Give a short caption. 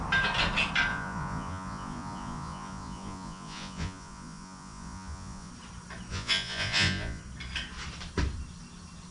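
Scattered clanks, knocks and creaks from a steel pickup bed hanging on an engine hoist's chain as it is lowered and settled onto the truck frame.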